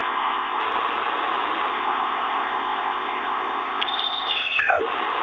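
Sangean ATS-909X2 shortwave receiver in upper sideband giving out steady band noise as it is tuned up through the 5.3 MHz range. About three and a half seconds in, a whistle slides quickly down in pitch as the tuning passes a signal's carrier, and a faint click follows about a second later.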